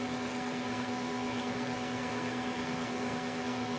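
Steady mechanical hum at a few fixed pitches, unchanging throughout.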